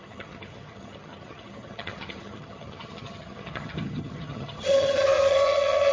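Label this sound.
steam locomotive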